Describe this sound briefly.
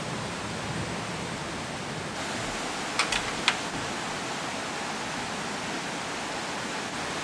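Steady hiss of rain falling.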